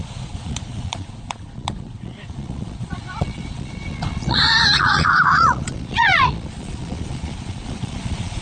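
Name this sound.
child shouting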